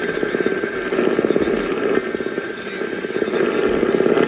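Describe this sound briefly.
Weather-alert clock radio tuned to AM 1160, its speaker giving out a dense, hissy, crackling broadcast signal with no clear words.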